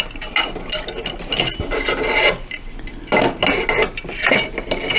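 Metal parts of a solar tracker frame clinking and knocking as they are handled, with a scraping rub about two seconds in as a long bolt is pushed through the shaft and bracket.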